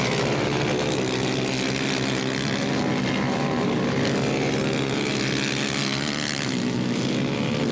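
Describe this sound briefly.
Engines of several 250 cc racing karts at full race pace, their pitch climbing and falling over and over as they rev up and back off around the dirt track.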